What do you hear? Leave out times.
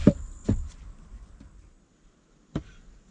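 Sharp knocks and chops of hand tools striking wood, as in log-cabin building: a few heavy blows first.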